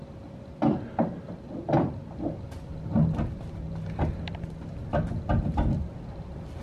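A series of irregular clunks and knocks, about ten in all, the loudest about half a second in, with a faint steady hum under them in the middle.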